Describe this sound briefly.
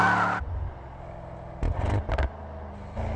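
Mercedes-AMG GT four-door coupé engine and exhaust revving hard, its pitch rising and falling through several accelerations and gearshifts.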